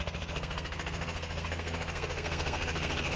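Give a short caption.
Light piston-engined helicopter, a Robinson R44, running steadily: engine and rotor loud and continuous, with a rhythmic rotor beat near the hover.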